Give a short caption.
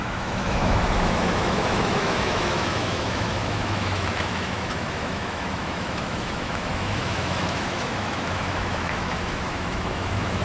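Police SUV driving slowly past at close range: its engine hums low and steady over tyre noise.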